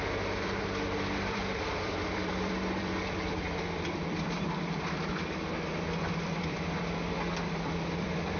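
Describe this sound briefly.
An off-road vehicle's engine running at low speed as the vehicle crawls over a rough dirt trail.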